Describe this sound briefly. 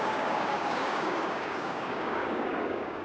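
Jet engines of a large airliner, a loud, steady rushing noise that swells and ebbs.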